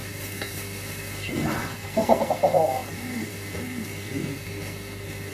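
A spatula stirring chilli con carne in a frying pan, scraping through the mince and beans over a low sizzle. A few sharp knocks come just before the end.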